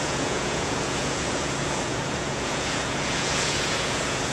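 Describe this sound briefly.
Steady, loud noise of a large fire scene: fire apparatus running and ladder-pipe water streams pouring onto the burning buildings.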